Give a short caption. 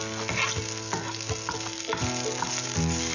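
Olive oil sizzling in a hot stainless steel frying pan as sliced red chili fries in it. A wooden spoon stirs and scrapes across the pan, adding scattered light clicks.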